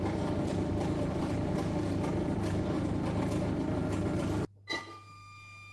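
Harsh noise from a saxophone played as a feedback instrument: a dense, loud wall of feedback noise over a low hum. It cuts off abruptly about two-thirds of the way through, a short pop follows, and then only a quieter hum with a few thin, steady high tones remains.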